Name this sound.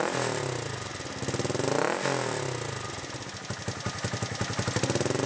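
motorcycle exhaust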